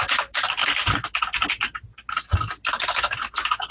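Fast typing on a computer keyboard, a quick run of key clicks with a short pause about halfway through.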